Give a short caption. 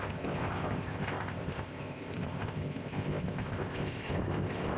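Motorcycle riding: wind buffeting the microphone over the running engine and road noise.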